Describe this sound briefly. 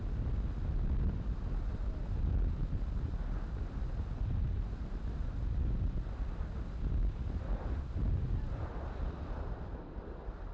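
Heavy wind buffeting the microphone on a moving electric motorcycle, with road and tyre rumble and no engine sound.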